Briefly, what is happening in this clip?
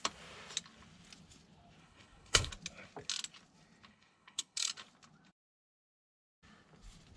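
Ratchet with an 8 mm Allen socket clicking in short runs as it undoes the SMG gearbox drain plug.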